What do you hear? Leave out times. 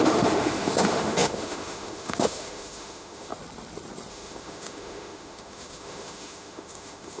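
Rustling and crunching of stony soil, dry leaves and pine needles, with sharp clicks of small stones knocking together.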